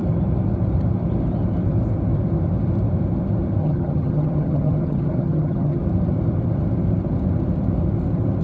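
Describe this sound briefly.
Steady low roar inside the cabin of a WestJet Boeing 737 in flight: engine and airflow noise heard from a window seat.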